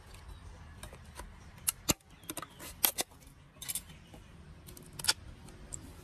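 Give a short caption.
Scattered clicks and knocks over a low rumble.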